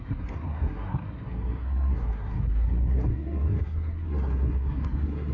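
A motor vehicle running close by, its sound swelling twice, over a heavy low rumble of wind on the microphone.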